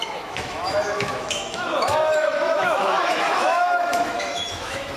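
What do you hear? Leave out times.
Handball being played in a large sports hall: the ball bouncing and slapping on the floor and players' voices calling out.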